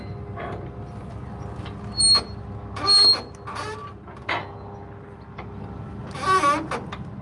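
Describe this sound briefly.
Flatbed trailer strap winches being cranked tight with a steel winch bar.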